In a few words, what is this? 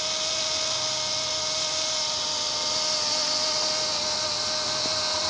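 steam locomotive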